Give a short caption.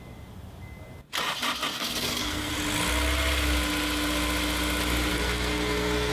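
A couple of faint clicks.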